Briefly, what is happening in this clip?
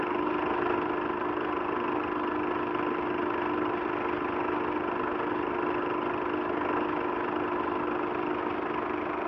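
Steady hum of workshop machinery running.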